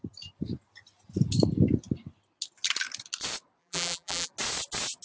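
Aerosol spray-paint can sprayed in short, quick hisses, a few scattered at first, then a steady run of about three bursts a second in the last second and a half. A loud low rumble comes about one and a half seconds in.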